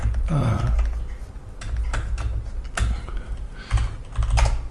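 Computer keyboard keys clicking, a handful of separate, irregularly spaced keystrokes over a low steady hum.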